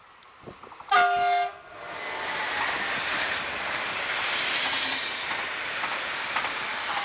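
PKP Intercity ED160 electric multiple unit (Stadler FLIRT3) sounding its horn once, a short, loud chord about half a second long: the Rp1 'attention' warning signal. The train then passes close at speed with a steady loud rushing noise, fading slightly near the end.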